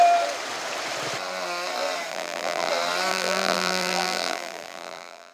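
Chainsaw engine running with a wavering pitch over the rush of a mountain stream, fading out near the end.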